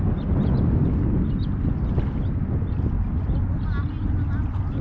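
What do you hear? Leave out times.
Wind buffeting the microphone, a steady low rumble throughout, over the faint wash of small waves at the shoreline.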